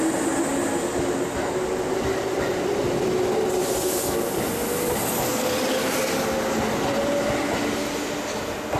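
Kintetsu limited express electric train accelerating away from the platform: its traction motors whine in two tones that climb steadily in pitch over the wheel and rail noise. Near the end the last cars pass and the sound fades.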